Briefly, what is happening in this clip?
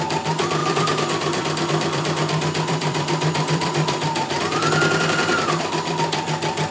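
CNY E900 computerised embroidery machine stitching a design: a fast, even patter of needle strokes over the motor's steady whine.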